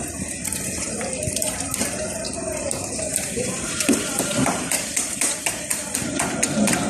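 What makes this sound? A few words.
cooking fire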